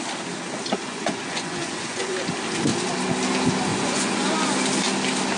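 A steady low engine hum sets in about two and a half seconds in and holds at one pitch, with faint distant voices and a few scattered clicks beneath it.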